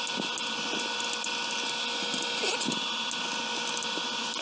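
Scattered small clicks and taps of hands handling plastic RC truck chassis parts and wiring, with a brief scraping rustle a little before three seconds, over a steady background hum and hiss.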